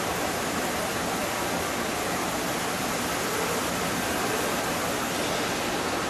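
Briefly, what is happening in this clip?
A steady, even rushing noise with a faint low hum underneath, unchanging throughout.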